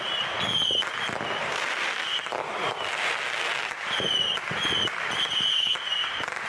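Fireworks going off in rapid succession: dense crackling and popping, with short high whistles recurring throughout.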